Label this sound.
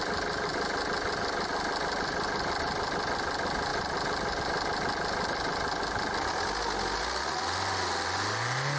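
diesel engine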